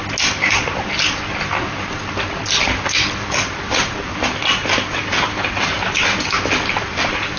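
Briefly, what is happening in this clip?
Close-miked eating.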